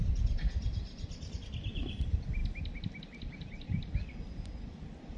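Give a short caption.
Wind buffeting the microphone with an uneven low rumble, over which a bird calls: scattered chirps.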